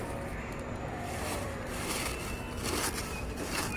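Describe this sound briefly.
Dry leaves crackling and rustling as they are handled and pressed down into a plant pot, in several brief crunches.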